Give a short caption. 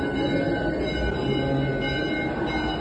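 Temple bells ringing continuously during aarti: a dense metallic clanging with a held ringing tone.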